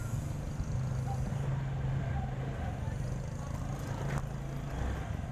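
Motorcycle engine running at a steady speed while riding, a low hum over rumbling noise.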